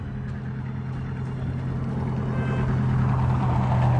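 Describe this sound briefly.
A motor vehicle going past.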